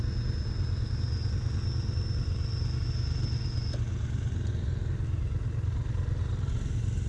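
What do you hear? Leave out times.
Quad (ATV) engine idling steadily with a low, even rumble.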